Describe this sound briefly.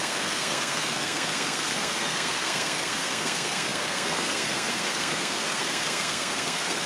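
A waterfall and the stream below it running: a steady, even, hissing rush of water that does not change.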